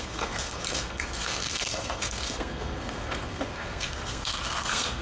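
Close-miked crisp crunching and crackling of raw spinach leaves being handled and bitten, a run of small clicks with denser bursts about one and a half seconds in and near the end.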